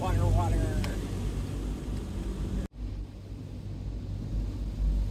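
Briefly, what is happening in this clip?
Automatic car wash machinery heard from inside the car's cabin: a loud steady low rumble with a hissing wash over the car.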